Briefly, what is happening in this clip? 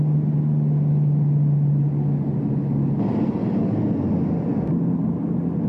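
Car engine and road noise heard from inside the cabin.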